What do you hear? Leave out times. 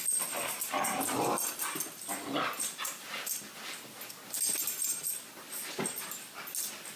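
Two dogs play-fighting over a rope toy on a couch.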